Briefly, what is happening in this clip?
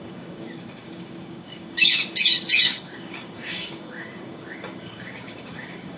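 Conures squawking.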